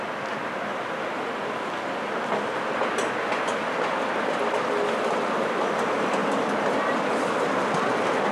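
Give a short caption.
Road-traffic ambience.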